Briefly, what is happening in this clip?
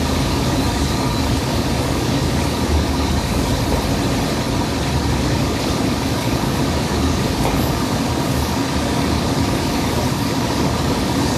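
Hudson-Bergen Light Rail car running along the track, heard from inside the car: a steady rumble of wheels and running gear with a few faint steady tones over it.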